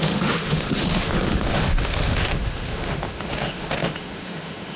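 Plastic bags and leafy undergrowth rustling and crackling as people step and handle things in the brush: a dense run of short rustles, loudest about two seconds in, thinning out near the end.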